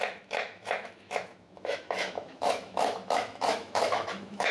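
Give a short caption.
Kitchen knife slicing shallots on a plastic cutting board.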